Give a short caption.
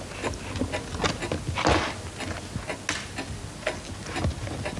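Scattered small clicks and knocks as a violin case is handled on a table and opened.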